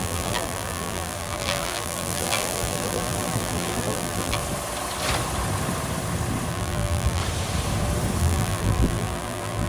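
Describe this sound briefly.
Diesel engines of heavy road-building machinery running.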